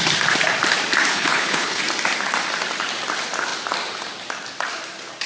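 Audience applauding, the clapping loudest at the start and gradually dying away.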